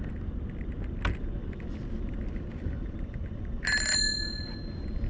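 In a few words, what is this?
bicycle bell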